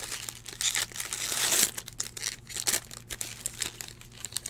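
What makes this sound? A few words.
card pack wrapper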